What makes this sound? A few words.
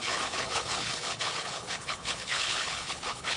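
rubbing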